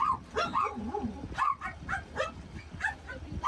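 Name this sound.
dog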